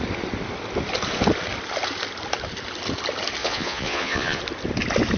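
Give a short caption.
Wind buffeting the microphone, with small waves lapping and splashing against shoreline rocks.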